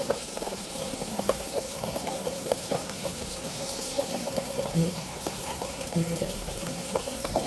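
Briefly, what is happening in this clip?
A pot of water at a rolling boil with a whole chicken cooking in it: steady bubbling with many small irregular pops.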